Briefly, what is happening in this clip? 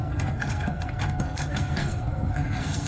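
Plastic spoon stirring thick soup in a stainless steel saucepan: irregular small clicks and scrapes against the pan, with a faint steady whine beneath.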